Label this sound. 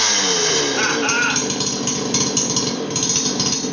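chainsaw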